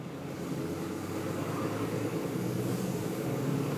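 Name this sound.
vehicle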